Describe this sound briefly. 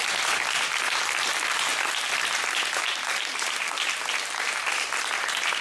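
Audience applauding.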